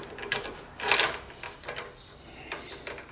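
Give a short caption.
Cordless drill boring through a metal bracket on a belt grinder.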